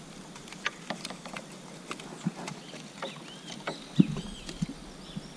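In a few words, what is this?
water splash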